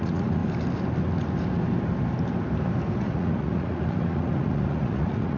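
Steady low room rumble, like ventilation noise, with a few faint soft clicks as two people bite into and chew chicken wings.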